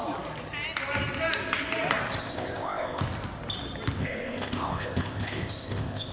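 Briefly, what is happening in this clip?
A basketball being dribbled and bouncing on a hardwood gym floor during a game, a scatter of short thuds throughout. Indistinct voices of players and onlookers run alongside.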